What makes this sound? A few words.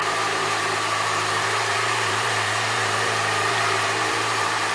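motorcycle engine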